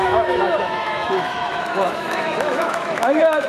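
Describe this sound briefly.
Sabre fencing exchange.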